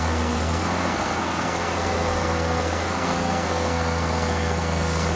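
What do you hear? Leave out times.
Diesel engine of a Hyundai R290LC-3 crawler excavator running steadily, its note shifting as the hydraulics work the boom and bucket to dig sand and swing.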